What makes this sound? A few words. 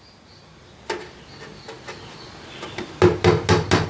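hammer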